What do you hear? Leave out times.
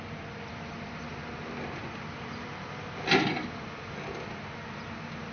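Hands working inside the metal access compartment of an engine-driven welding generator.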